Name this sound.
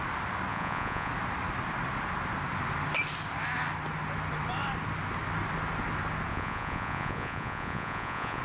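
baseball bat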